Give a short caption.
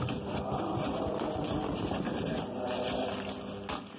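Cardboard packing and plastic wrapping being handled as hands reach into the box and grip the moulded-case circuit breaker: rustling, crackling and scraping.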